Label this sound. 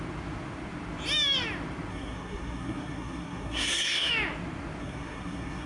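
kitten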